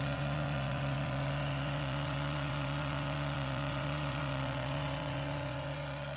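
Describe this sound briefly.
Small electric air compressor running with a steady hum.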